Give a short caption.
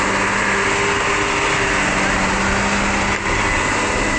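Diesel engine of a Hino 500 dump truck running steadily as the truck drives slowly past through mud, growing louder as it comes closest and easing off again.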